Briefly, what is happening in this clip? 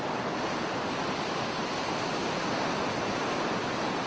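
Sea surf washing onto a beach, a steady, even rush of noise with wind mixed in.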